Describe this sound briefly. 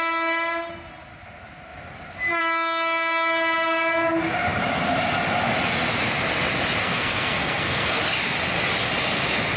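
WAG-9 electric locomotive sounding its horn in two long blasts.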